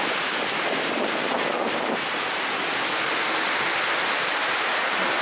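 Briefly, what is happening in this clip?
Small surf breaking and washing up the sand at the shoreline, with wind buffeting the microphone.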